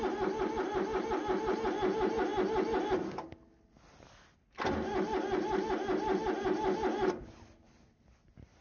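Kubota compact diesel tractor engine being cranked by its starter without glow-plug preheat, in two attempts. The first ends about three seconds in; the second starts near five seconds and lasts about two and a half seconds. Each is a rhythmic chugging of compression strokes, and the engine never fires: a diesel that is not fully warm and won't start in the cold without its glow plugs.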